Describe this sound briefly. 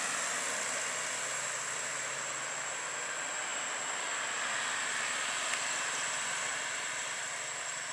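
Outdoor ambience.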